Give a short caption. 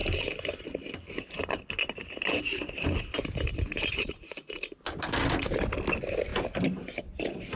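Irregular light clicks and metallic rattles as a heat lamp fixture is handled and its loose socket is worked tight.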